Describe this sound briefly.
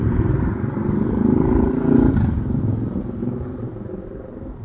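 A motor vehicle drives past.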